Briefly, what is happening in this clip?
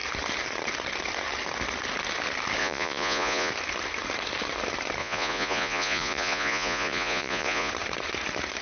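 Rain falling, a steady patter of drops on water and wet ground with many scattered close drop clicks.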